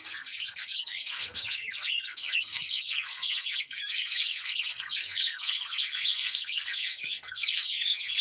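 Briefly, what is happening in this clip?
Several budgerigars chattering and warbling without pause: a dense stream of fast chirps and clicks.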